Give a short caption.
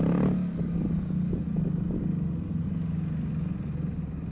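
KTM Duke 390's single-cylinder engine held at low revs, with short bursts of throttle several times as the bike pulls out of tight turns.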